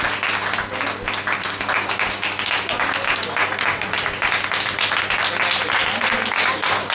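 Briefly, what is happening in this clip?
Audience applauding, many hands clapping.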